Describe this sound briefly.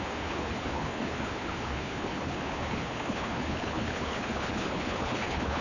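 Forest stream water.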